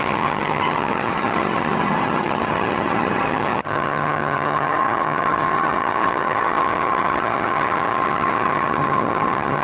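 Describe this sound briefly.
Diesel railcar running along the track, heard from on board.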